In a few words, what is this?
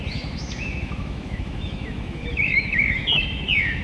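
bird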